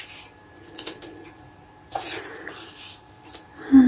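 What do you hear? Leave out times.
Paper and card being handled on a journal page: soft scattered rustles and light taps.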